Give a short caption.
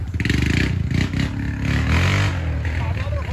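A snorkelled mud ATV's engine revving in repeated bursts, its pitch climbing and falling. The rider is off the machine wrestling it through deep mud water, so it is bogged down.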